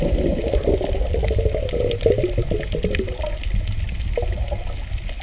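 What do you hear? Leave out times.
Underwater sound picked up by a camera in its waterproof housing: a constant low rumble of moving water with many small clicks, and irregular bursts of gurgling now and then.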